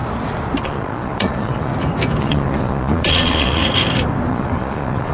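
Hollywood Racks Destination E steel hitch bike rack being handled at its frame: a few light metal clicks, then a scraping rattle of about a second a little past halfway.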